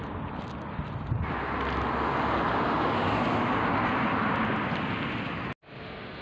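Street noise with a vehicle passing, its tyre hiss swelling and fading over a few seconds. About five and a half seconds in it cuts off suddenly to quieter indoor room tone.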